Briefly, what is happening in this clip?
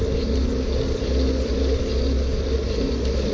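Loud, steady rumble of wind and road noise from riding a bike along a paved road.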